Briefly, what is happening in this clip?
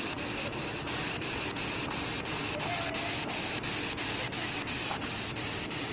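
Spirit box sweeping through radio stations.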